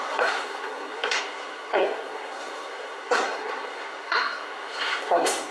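Workbench handling clatter: a large PVC pipe fitting and a tin of cleaner being wiped with a cloth, picked up and set down, giving about seven sharp knocks and scrapes, each with a short ring.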